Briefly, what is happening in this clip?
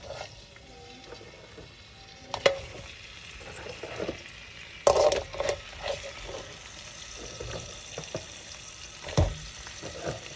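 Whole mud crabs frying in hot oil in a pan: a steady sizzle with occasional sharp knocks of shell or utensil against the pan.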